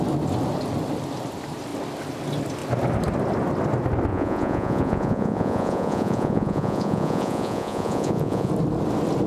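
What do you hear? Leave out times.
Thunder rumbling with steady rain falling. The rumble eases off a little.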